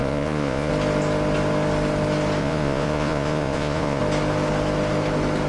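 BOXR home espresso maker's pump humming steadily while pulling an espresso shot. It cuts off abruptly near the end as the shot ends, and a click follows.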